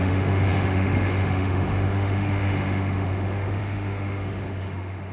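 Outdoor background: a steady low droning hum under a hiss, fading out near the end.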